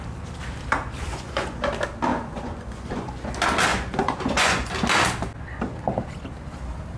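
Scattered clicks, knocks and rubbing as gloved hands refit washed plastic parts inside a water dispenser's top reservoir, with two louder rubbing noises a little past halfway.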